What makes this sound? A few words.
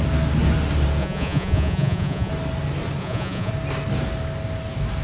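bird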